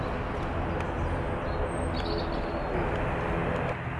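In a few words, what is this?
aircraft engine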